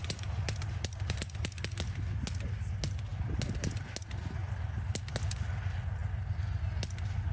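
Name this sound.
gunfire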